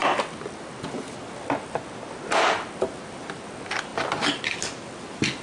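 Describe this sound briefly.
Plastic clicks and clatters of a Miele Silverstar S280i vacuum cleaner being handled: attachment tools pulled from the on-board storage compartment and its covers opened, in irregular clusters of sharp knocks.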